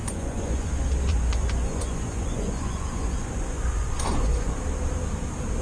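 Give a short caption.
Low rumbling handling noise and rustling as the shooter shifts about in the net hide.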